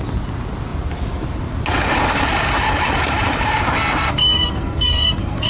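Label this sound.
receipt printer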